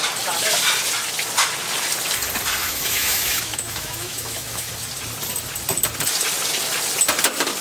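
Water splashing and streaming as cooked noodles are lifted from a pot of boiling water in a long-handled mesh strainer and dunked into a basin of water, with sharp knocks of the metal strainer. A low hum comes in for a few seconds in the middle.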